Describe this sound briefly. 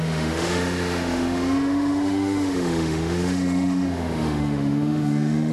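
Engine of a Tinger tracked amphibious ATV being driven over rough ground, its note rising and falling again and again as the throttle is worked.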